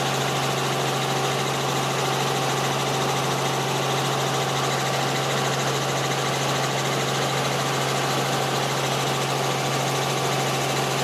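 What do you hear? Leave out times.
Helicopter in steady flight heard from inside the cabin: a constant engine and rotor drone with a strong low hum.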